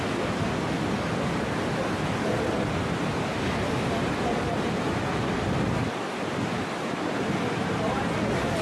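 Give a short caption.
Steady rushing noise of ocean surf breaking.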